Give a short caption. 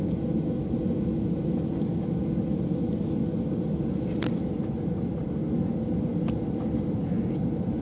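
Cabin noise inside a Ryanair Boeing 737-800 taxiing: a steady low drone from its CFM56 engines at taxi power.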